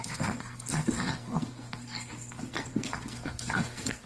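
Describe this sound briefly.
Small Chihuahua play-fighting with a bare foot.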